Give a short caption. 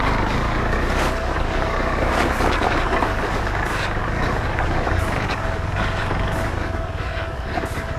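A motorcycle running steadily under way.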